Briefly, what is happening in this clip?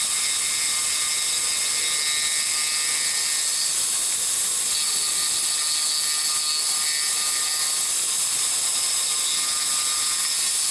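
Harbor Freight mini-mill spindle running as a small cutter mills the square drive hole in a brass gear blank: a steady, high-pitched machining sound with no change in pace.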